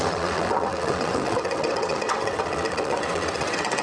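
Electric slicing machine running and cutting fresh turmeric rhizomes into thin chips, a loud, fast, even chatter of the blade chopping through the roots.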